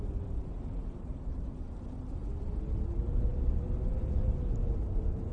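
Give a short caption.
Winter wind blowing snow: a steady deep rumble with a faint whistle that rises and falls in pitch.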